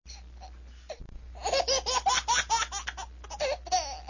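High-pitched laughter: from about one and a half seconds in, a fast run of loud, shrill ha-ha syllables, over a steady low hum.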